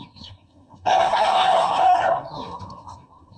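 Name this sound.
rooster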